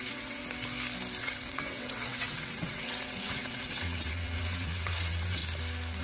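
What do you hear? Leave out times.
Diced onion sizzling as it sautés in olive oil in a pan, a steady high hiss, with a wooden spoon stirring and scraping in short clicks now and then.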